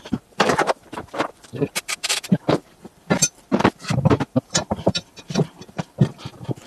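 Irregular knocks, thumps and rubbing from a rubber lawn-tractor tire on its steel wheel being handled and shifted on a workbench, with a wooden block moved alongside; the loudest knocks come about midway.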